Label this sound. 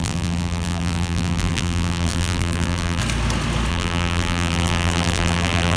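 brush mower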